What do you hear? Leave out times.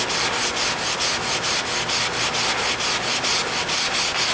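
Scrubbing back and forth by hand on a regular-painted surface with Goof Off No. 2 solvent, trying to lift black Sharpie marker.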